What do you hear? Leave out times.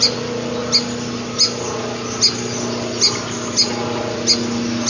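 A bird chirping over and over.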